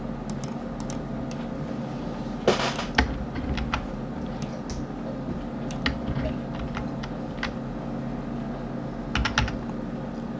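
Scattered clicks of computer keyboard keys and mouse buttons, with a couple of quick clusters of clicks, over a steady low hum.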